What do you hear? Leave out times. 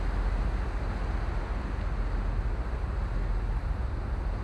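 Steady rush of wind on the microphone and water along the hull of the diesel icebreaker Kapitan Khlebnikov pushing slowly through pack ice, with a deep rumble underneath.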